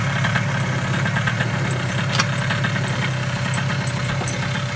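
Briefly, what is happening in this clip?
A small engine idling steadily, growing gradually fainter.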